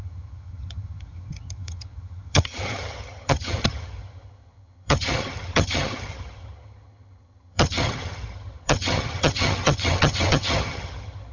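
AR-15 in 5.56 fired through an Armaspec Rifter linear muzzle brake with its blast shield fitted: about ten sharp shots in uneven quick strings, starting a couple of seconds in. Each shot trails off in a fading echo.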